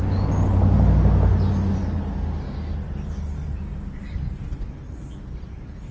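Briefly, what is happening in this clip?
Traffic passing on a street.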